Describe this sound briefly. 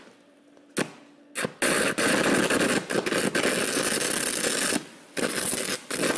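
Stick-welding arc from a makeshift flux-coated rod.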